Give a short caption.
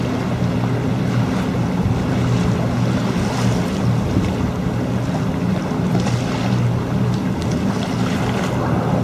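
Steady low hum of a boat's engine under wind buffeting the microphone and the wash of choppy sea.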